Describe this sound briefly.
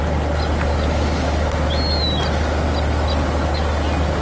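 Steady low engine drone with a constant hum, with faint short high chirps scattered over it.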